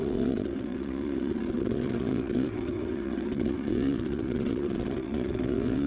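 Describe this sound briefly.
KTM 300XC's two-stroke single-cylinder dirt bike engine running under way, its revs rising and falling continuously with the throttle.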